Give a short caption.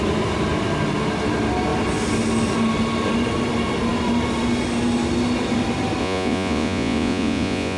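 Queensland Rail suburban train running, with several whining tones over a steady rumble; some of the tones slide slowly down in pitch.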